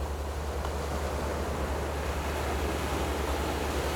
五結鄉季新村, Yilan County - Sound of the waves
Hot weather, In the beach, Sound of the waves
Zoom H6 MS+ Rode NT4
Yilan County, Taiwan, 29 July 2014, 10:53